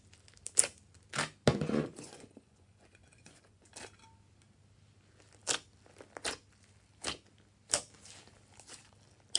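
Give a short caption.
Glossy slime loaded with glitter and sequins being mixed, stretched and kneaded by hand, giving sticky crackles, pops and clicks as it is pressed and pulled. The clicks come irregularly.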